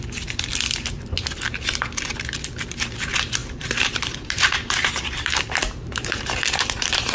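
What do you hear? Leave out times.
Small plastic wrapper bag crinkling and rustling as fingers work it open and tear at it, in irregular bursts.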